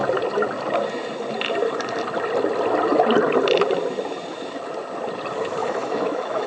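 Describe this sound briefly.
Scuba regulator breathing heard underwater.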